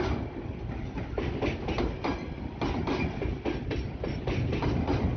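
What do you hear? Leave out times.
Loaded container freight wagons rolling past as the train pulls away, their wheels clacking over the rail joints with short wheel squeals now and then.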